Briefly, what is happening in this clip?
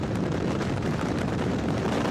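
Freefall wind rushing over the skydiving camera flyer's microphone just after the exit from the aircraft.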